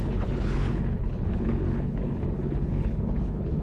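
Sea-Doo Fish Pro jet ski's engine running steadily, with wind buffeting the microphone, strongest in the first second.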